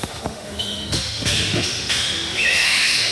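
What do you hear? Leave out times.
Basketball game sounds on a hardwood gym court: short, high sneaker squeaks and a few thuds of a bouncing ball, with voices in the hall.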